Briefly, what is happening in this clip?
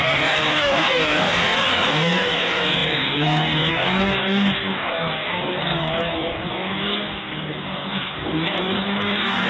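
Ford Escort drift cars' engines revving hard, rising and falling again and again as the cars are thrown sideways through the corners, over a steady hiss of noise.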